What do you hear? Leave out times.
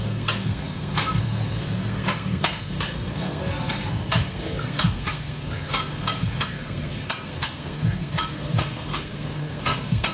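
Cubed steak sizzling on a hot steel hibachi griddle while a metal spatula and fork clack against the griddle plate, turning the meat.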